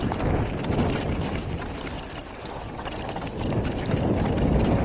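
Mountain bike descending a dirt and gravel trail at speed: wind rushing over the GoPro's microphone together with the rumble of tyres on the dirt. It eases a little in the middle, then grows louder again toward the end.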